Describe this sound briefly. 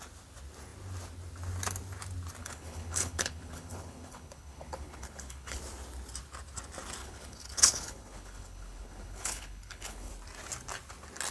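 Flat steel recoil spring of a chainsaw pull starter being wound by hand into its plastic housing: scattered small metallic clicks and scrapes.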